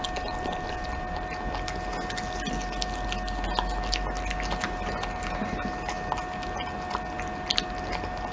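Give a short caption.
A Keeshond dog chewing and licking food, a run of small irregular wet clicks and smacks with a few louder ones, over a steady faint electrical whine.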